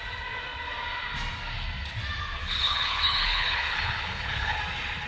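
Volleyball game in a large echoing gym: overlapping players' and spectators' voices and low thuds, with a short shrill referee's whistle about two and a half seconds in, signalling the next serve.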